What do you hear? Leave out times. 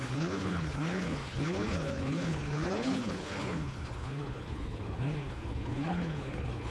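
Polaris Khaos Slash 9R snowmobile's two-stroke engine revving up and down again and again under quick throttle blips.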